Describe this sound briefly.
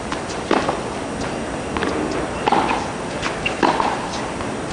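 Tennis rally on a hard court.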